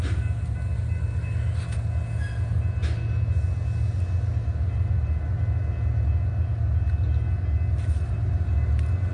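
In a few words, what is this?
train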